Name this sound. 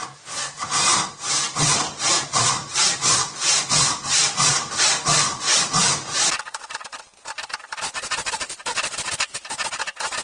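hand saw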